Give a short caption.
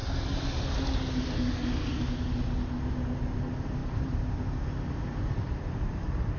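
Steady low rumble of a vehicle travelling along a road.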